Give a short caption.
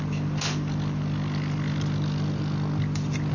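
Hot air rework gun blowing steadily, a hum with airflow hiss, heating the solder around a SIM card slot on a circuit board.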